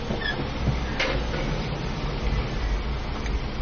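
Low, steady rumble of a 1999 Toyota RAV4's four-cylinder engine and running gear, heard from inside the cabin as the car pulls away from a drive-thru window.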